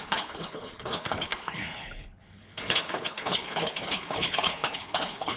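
Rapid metallic clicking of a ratchet wrench working the pinch bolt on an old Clark forklift's clutch arm, in two runs with a short break about two seconds in.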